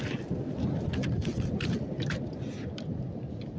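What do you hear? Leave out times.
Handling noise of a covered phone microphone.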